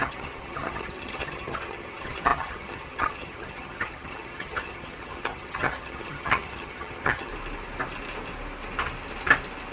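Chicken pieces being mixed by hand with spices in a stainless steel bowl: irregular clinks and knocks of bangles against the bowl, over a steady hiss.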